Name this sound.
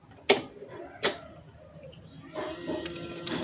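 fuel pump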